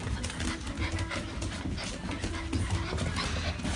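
Puppies scampering on a hardwood floor, their claws clicking and tapping in quick, irregular steps.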